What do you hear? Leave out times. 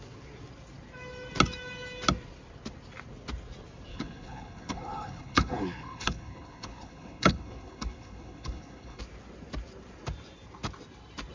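Metal hand trowel chopping into a mulberry tree's compacted root ball to cut away excess soil.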